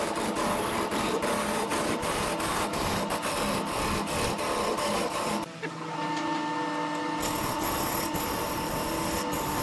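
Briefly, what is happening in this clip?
Wood lathe spinning a large wood blank while a hand-held turning tool cuts into it: a continuous rough scraping and shaving sound over a steady motor hum.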